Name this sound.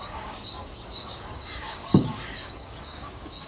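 hammer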